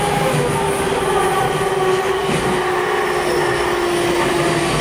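JR East Series E721-500 train running, its Mitsubishi IGBT-VVVF traction inverter and motors giving a steady whine that falls slowly in pitch as the train slows, over the rolling noise of wheels on rail.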